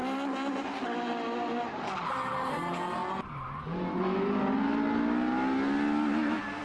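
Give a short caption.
Honda Civic rally car's four-cylinder engine revving hard, its pitch climbing through each gear and dropping at every shift, with tyres squealing as the car slides through corners.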